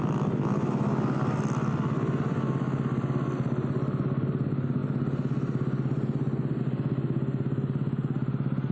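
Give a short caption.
Motorcycle engines idling steadily in traffic.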